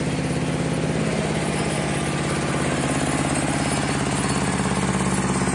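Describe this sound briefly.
Diesel engine of a mobile rice mill running steadily under load, driving the huller as paddy is milled, with a fast, even beat.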